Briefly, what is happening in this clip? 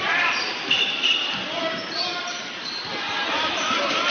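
Basketball being dribbled on a gym floor amid crowd chatter.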